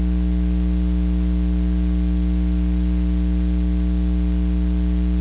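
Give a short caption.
Steady low electrical hum with a faint hiss behind it, unchanging throughout; no other sound.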